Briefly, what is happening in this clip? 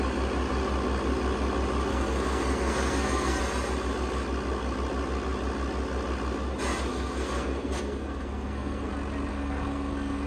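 Heavy diesel machinery engines running under load.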